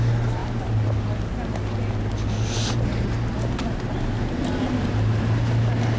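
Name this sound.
machine hum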